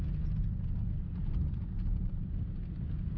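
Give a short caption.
Pickup truck driving on a bumpy dirt road, heard from inside the cab: a steady low rumble of engine and tyres, with scattered small rattles and knocks.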